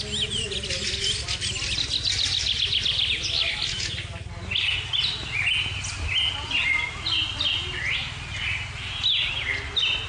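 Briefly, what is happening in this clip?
Small birds chirping and calling.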